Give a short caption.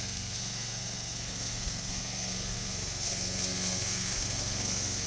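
Gasoline walk-behind rotary lawn mower engine running steadily under load while cutting grass.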